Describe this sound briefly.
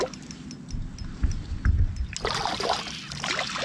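Water splashing beside a kayak as a hooked tailor is reeled in and landed, with irregular knocks and clicks of rod, net and gear against the hull.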